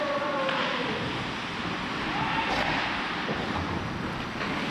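Ice hockey play heard from the referee's GoPro as he skates: a steady rush of wind on the microphone and skate noise on the ice, with a couple of faint clacks about a third of the way in and near the end.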